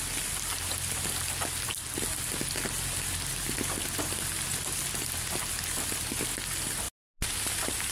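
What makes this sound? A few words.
rain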